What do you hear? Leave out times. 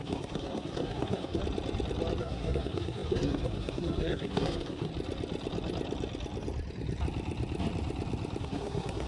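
Small stationary engine of a sugarcane juice machine running steadily with a rapid, even knocking beat, with voices talking over it.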